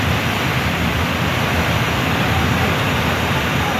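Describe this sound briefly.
SS Badger car ferry manoeuvring stern-first at its dock: a steady rumble with churning water from the propeller wash at the stern.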